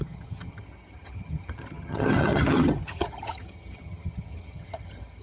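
A short splash of water about two seconds in, lasting under a second, among light clicks and knocks of handling.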